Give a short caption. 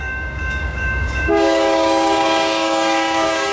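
Diesel freight locomotive air horn.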